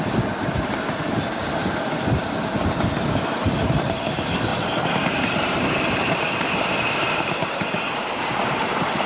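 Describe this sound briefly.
Ride-on miniature railway train running along the track, its wheels clattering over the rails.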